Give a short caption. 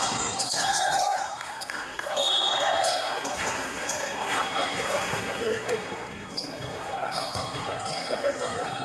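A basketball game in an echoing sports hall: the ball bouncing on the hardwood court and players calling out, with short sharp impacts and indistinct voices throughout.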